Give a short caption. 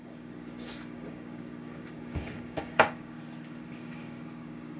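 A few clinks and knocks of a metal measuring spoon and table knife against the counter and a ceramic mug as peanut butter is scooped out.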